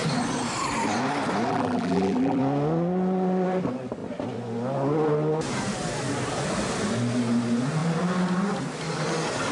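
Rally car engine revving hard and dropping back again and again as the car brakes and accelerates through a tight tarmac turn. Its pitch rises and falls several times with throttle and gear changes.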